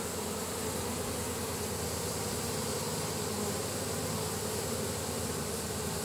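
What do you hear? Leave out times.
Steady, dense buzzing of a honey bee swarm as the bees mass on the ground and march into a hive box, drawn in by Nasanov pheromone.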